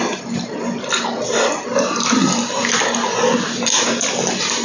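Close-miked wet eating sounds of balbacua eaten by hand: irregular chewing, lip smacks and squelches of sticky, gelatinous beef, over a faint steady hum.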